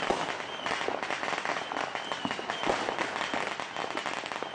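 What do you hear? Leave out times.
Firecrackers going off in a rapid, continuous crackle of sharp pops, with louder cracks scattered through.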